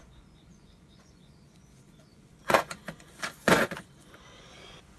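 Plastic miniature bases and blister-pack packaging clattering onto a tabletop and being handled, with a few sharp clatters about halfway through after a quiet start. Faint bird chirps in the background during the quiet part.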